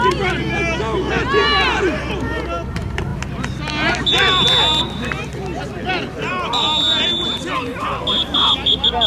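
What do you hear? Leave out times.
A referee's pea whistle blown to stop the play after a tackle.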